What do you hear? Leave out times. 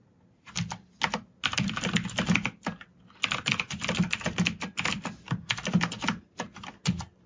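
Fast typing on a computer keyboard in runs of rapid key clicks, broken by a few short pauses.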